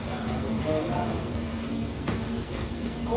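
Men talking in the background over a steady low hum, with a single short knock a little under two and a half seconds in.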